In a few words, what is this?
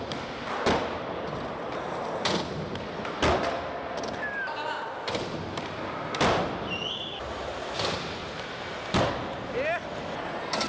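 skateboard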